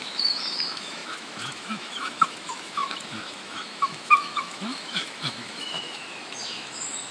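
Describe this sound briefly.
Mini English bull terrier whining in short high-pitched whines that come in bursts, a dog eager for his bottle in the water but unwilling to go in after it. A faint steady rush of the stream lies behind.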